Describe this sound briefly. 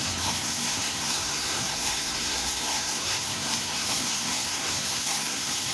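Drum coffee roaster running mid-roast with a charge of beans: a steady hiss and whir from its gas burner, airflow fan and geared drum motor.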